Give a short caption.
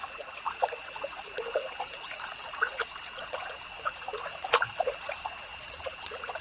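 Ballpoint pen scratching on paper in quick, short, irregular strokes, heard close up, with a steady faint high whine underneath.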